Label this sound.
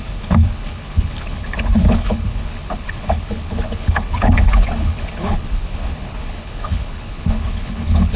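kayak paddling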